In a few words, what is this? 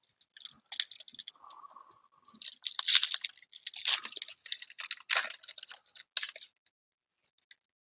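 foil wrapper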